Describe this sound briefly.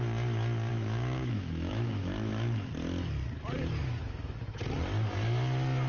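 The mini boat's small engine running loud through its unmuffled exhaust at high revs. The revs drop off and climb back several times.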